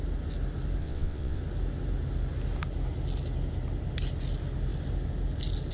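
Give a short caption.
A steady low rumble throughout.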